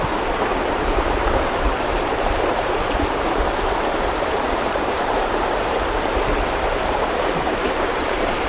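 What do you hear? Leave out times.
Shallow river water running over rocks: a steady rushing babble of a riffle, with a few brief low thumps.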